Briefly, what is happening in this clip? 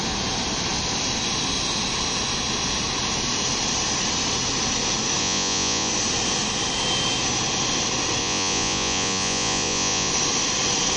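Jet engines of a twin-engine Qatar Airways cargo aircraft landing and taxiing.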